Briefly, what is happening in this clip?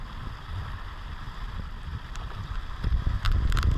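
Wind buffeting the microphone and water sloshing against the hull of a slow-moving or drifting Sea-Doo personal watercraft, with no steady engine note.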